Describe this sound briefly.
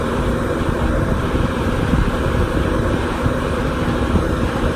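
Truck-mounted crane's diesel engine running steadily, with wind rumbling on the microphone.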